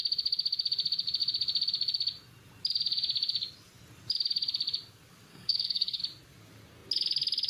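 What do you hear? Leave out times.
Belalang kecek (a katydid) calling with a steady high buzz.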